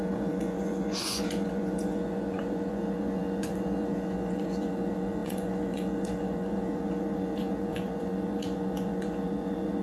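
A steady electrical hum, with faint scattered clicks of a small screwdriver working the tiny retaining screw of a laptop's WiFi card, and one louder knock about a second in.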